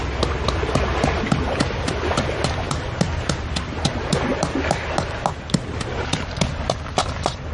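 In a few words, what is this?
mortar and pestle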